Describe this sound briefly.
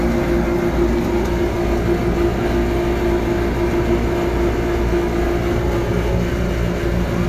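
Steady low machine hum at a constant pitch, with no change.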